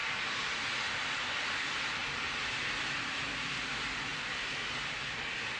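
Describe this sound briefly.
Steam locomotive 34092 City of Wells, a Bulleid West Country class light pacific, letting off steam.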